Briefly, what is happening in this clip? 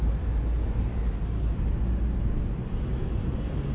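Passenger train passing at speed behind a diesel-electric locomotive: a steady, loud low rumble of the train running past.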